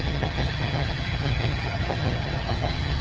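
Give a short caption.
Freight cars of a Union Pacific manifest train rolling steadily past, a continuous rumble of steel wheels on the rails.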